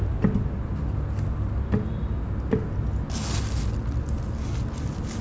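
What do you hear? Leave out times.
A few light knocks as cut cantaloupe pieces drop into a plastic blender jar.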